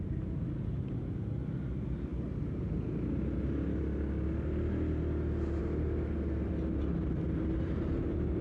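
Honda PCX 160 scooter riding in traffic: its single-cylinder engine and road noise make a steady low rumble, which grows a little louder about three seconds in.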